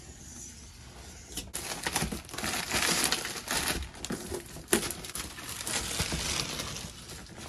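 Plastic shrink wrap being torn and pulled off a cardboard box, crinkling and crackling. It starts about one and a half seconds in and goes on, with many sharp crackles, until just before the end.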